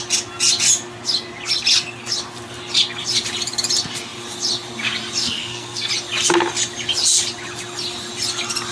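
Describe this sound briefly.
Caged budgerigars chirping and chattering in quick, scattered high chirps over a steady low hum, with a few sharp clicks.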